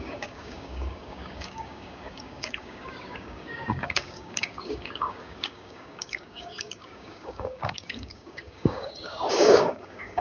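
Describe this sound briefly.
Close-miked eating sounds of rice, dal and fried potato eaten by hand: chewing with wet mouth clicks and smacks.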